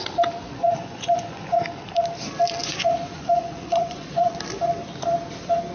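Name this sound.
repeating note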